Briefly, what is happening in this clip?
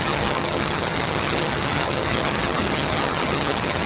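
Shallow rocky river flowing over and around stones, a steady rushing of water.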